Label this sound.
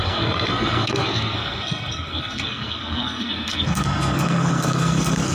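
engine hum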